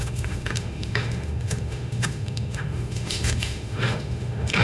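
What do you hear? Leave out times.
Scissors cutting and hands handling the foil wrapper of a Pokémon booster pack: scattered light crinkles and clicks.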